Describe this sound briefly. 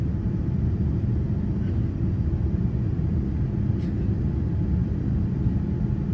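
Steady low rumble inside the cabin of a Boeing 787-8 climbing after takeoff: its GE GEnx engines at climb power together with airflow over the fuselage.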